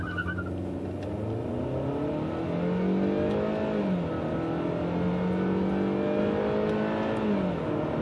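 2012 Chevrolet Malibu's 2.4 L four-cylinder engine accelerating at full throttle, heard from inside the cabin. The engine note climbs for about four seconds, drops sharply as the automatic transmission upshifts, climbs again and drops at a second upshift near the end.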